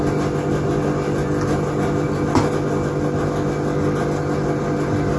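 A steady low hum with several faint level tones, and one light click about two and a half seconds in: a metal fork knocking against a glass baking dish while chicken pieces are turned in flour.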